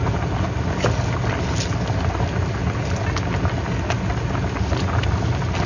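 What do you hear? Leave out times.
Pot of chicken soup boiling steadily on the stove, with scattered small pops and clicks over the bubbling.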